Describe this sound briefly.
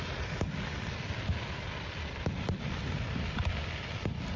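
Aerial fireworks shells bursting overhead: an irregular run of a dozen or more sharp bangs over a low rumble.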